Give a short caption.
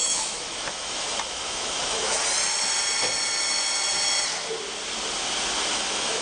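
Axis drives of a METBA three-axis CNC bed milling machine whining in about six separate sweeps that rise and fall in pitch as the axes traverse, over a steady loud hiss.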